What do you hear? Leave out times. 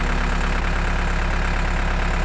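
A vehicle engine idling steadily.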